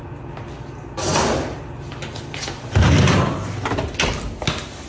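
Frigidaire oven door swung shut with a loud thud about three seconds in, after a brief swish of the pan being handled; two light clicks follow.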